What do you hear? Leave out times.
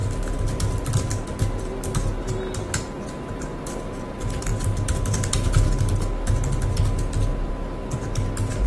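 Typing on a computer keyboard, faint and close to the desk microphone.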